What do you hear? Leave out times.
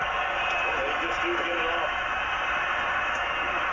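Football game TV broadcast audio, recorded off the television's speaker: a steady stadium crowd din with indistinct voices in it.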